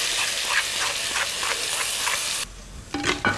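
Spices frying in hot oil in a pot, sizzling steadily, with light scrapes of a wooden spoon stirring them. The sizzle cuts off suddenly about two and a half seconds in, leaving a few soft clicks.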